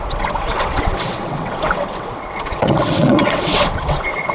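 Wooden canoe being paddled down a fast river: water washing and hissing along the hull with the swish of paddle strokes, and one sharp knock about three seconds in.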